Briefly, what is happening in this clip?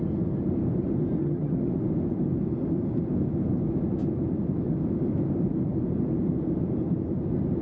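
Steady cabin noise of a Boeing 737-800 airliner in cruise: a constant drone of jet engines and airflow.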